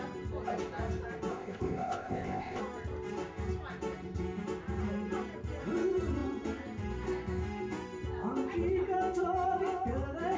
At Dashen Bet, all evenings, two men and a woman interpret popular and traditional songs. In this sound, the most old man sings and dances (better than Tom Jones).
Au Dashen Bet, tous les soirs, deux hommes et une femme interprètent des chansons populaires et traditionnelles. Dans ce son, l' homme le plus vieux les chante et danse (mieux Que Tom Jones).
Addis Ababa, Ethiopia, January 2015